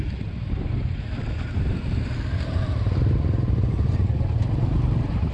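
Motorcycle engine running at low speed, heard as a steady low rumble that grows a little louder about halfway through, with wind buffeting the microphone.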